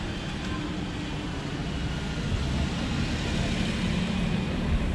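A small van driving slowly past at close range, its engine and tyre rumble growing louder through the second half.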